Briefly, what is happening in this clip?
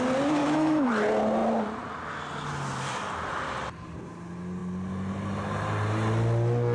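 A string of sports cars accelerating hard away one after another, engine pitch climbing through the revs and dropping back at each gear change. The level jumps suddenly several times where one car's run is cut to the next.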